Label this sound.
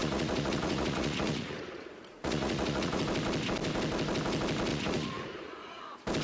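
gunfire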